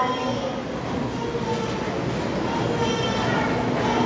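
A woman's voice, faint and drawn out, at a microphone, half buried under a loud, steady rushing rumble.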